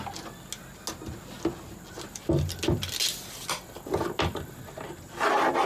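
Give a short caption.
Wood being worked by hand.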